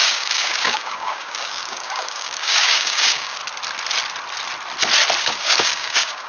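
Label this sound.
fishing reel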